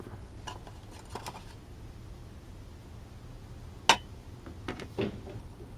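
Hard resin orgonite pucks clicking and knocking against a metal muffin tin and the tray as they are lifted out and set down, a few scattered light clicks with one sharp knock about four seconds in.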